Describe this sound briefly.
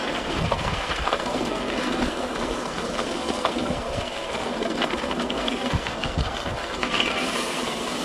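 Mountain bike riding over a gravel path: tyres crunching on loose stones and the bike rattling over bumps, heard as steady noise with frequent knocks.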